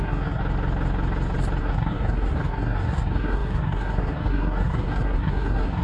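A vehicle's engine idling steadily, an even low hum that holds the same speed throughout.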